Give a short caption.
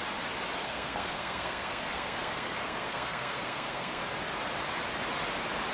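Steady rain falling in a city, heard as an even, continuous hiss with a few brief louder taps.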